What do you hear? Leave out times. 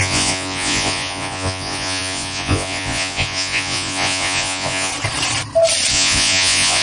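Chives and egg being stir-fried in a wok: hot oil sizzling, with the scrape and clack of a spatula and the tossing wok.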